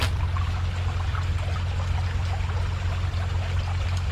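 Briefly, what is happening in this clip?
Small rocky stream trickling steadily down a natural channel over sheet rock, with a continuous low rumble under the flow.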